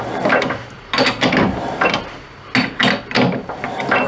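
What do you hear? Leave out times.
Metal lathe's chuck and headstock gears turned by hand in short strokes while a new threading die cuts a thread on the workpiece.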